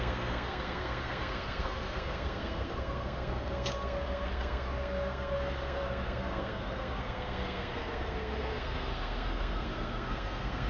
“Posting postcards on May 1st at the time of covid19” Soundwalk
Chapter LXII of Ascolto il tuo cuore, città. I listen to your heart, city.
Tuesday April 28th 2020. Walking to outdoor market and posting postcard, San Salvario district, fifty two days after emergency disposition due to the epidemic of COVID19.
Start at 11:23 a.m. end at h. 11:50 a.m. duration of recording 27’17”
The entire path is associated with a synchronized GPS track recorded in the (kml, gpx, kmz) files downloadable here: